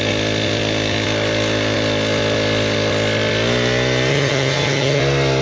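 Koshin SEV-25F four-stroke engine pump running steadily while pumping water. About three and a half seconds in, its pitch shifts and wavers, and the engine sound stops just before the end.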